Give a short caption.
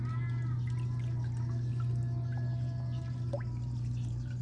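Baby macaques giving short, high, arching squeaks and coos, repeated in runs, while water splashes and drips in a tub as one wet infant is lifted out.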